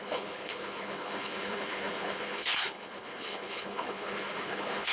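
Pneumatic brad nailer firing twice into wood, each shot a short sharp blast, the second about two and a half seconds after the first, near the end.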